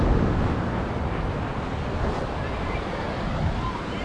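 Wind buffeting the microphone over the steady rush of beach surf.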